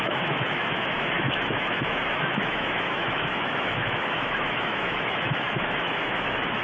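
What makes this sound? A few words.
scissors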